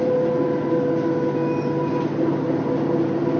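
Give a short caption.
Mercedes-Benz O405 bus with its OM447H six-cylinder diesel and ZF 4HP500 four-speed automatic gearbox running under way.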